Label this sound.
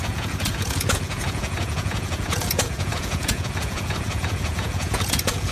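steam whistle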